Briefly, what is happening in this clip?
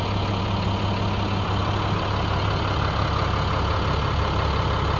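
International MaxxForce DT 7.6-litre turbo diesel idling steadily.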